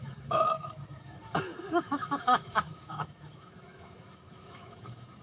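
A man's voice: a short sound about half a second in, then a run of short broken vocal sounds for about two seconds, over a low steady background rumble.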